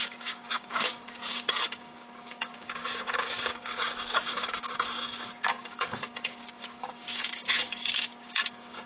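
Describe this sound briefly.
Plywood panel being handled and fitted: scraping and rubbing against the desk top and wall.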